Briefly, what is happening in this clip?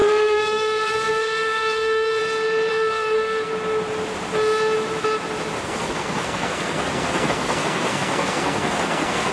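Steam locomotives working a train, a dense, steady rush of exhaust and running noise.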